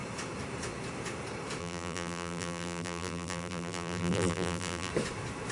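Mini fridge door swinging shut with a single thump about four seconds in, followed by a softer knock, over a faint regular ticking.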